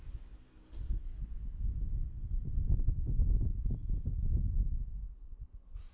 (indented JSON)
{
  "title": "Tt. Vasumweg, Amsterdam, Nederland - Wasted Sound Damen Warehouse",
  "date": "2019-10-16 16:29:00",
  "description": "The wasted sound coming from a big shipyard warehouse.",
  "latitude": "52.41",
  "longitude": "4.88",
  "altitude": "2",
  "timezone": "Europe/Amsterdam"
}